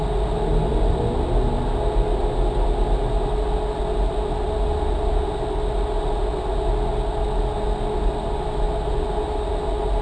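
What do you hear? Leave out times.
Ford Focus rally car's engine running at a steady speed while the car stands still, heard from inside the cabin.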